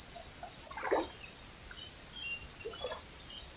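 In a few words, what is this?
water splashing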